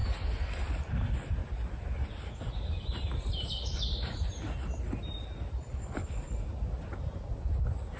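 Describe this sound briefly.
Low wind noise on the microphone in stormy woodland.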